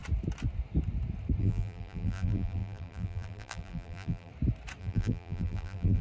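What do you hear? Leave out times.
A 3x3 Rubik's Cube being twisted quickly by hand: a run of irregular plastic clicks and clacks as its layers turn, over low thumps of handling.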